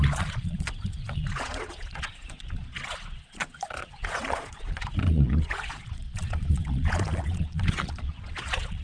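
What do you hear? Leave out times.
Kayak paddle strokes dipping into and dripping off calm water beside the hull, a dense run of splashes and drips, with swells of low rumble from wind on the microphone.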